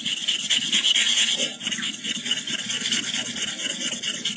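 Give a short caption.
Steel stab knife blade worked back and forth on a medium-grit gray ceramic sharpening stone, a run of light scraping strokes.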